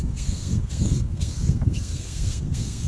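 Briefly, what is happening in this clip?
Aerosol can of clear spray paint hissing steadily as a coat is sprayed onto a plastic headlight lens, over a fluctuating low rumble of wind on the microphone.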